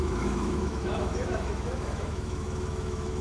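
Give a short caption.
Wheelchair rolling over cobblestone paving, a continuous rough rattling rumble from the wheels on the stones.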